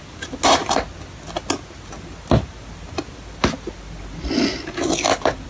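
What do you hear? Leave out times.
Fingers and fingernails picking and scratching at the packing tape and flaps of a cardboard box, making irregular sharp clicks and short crackles.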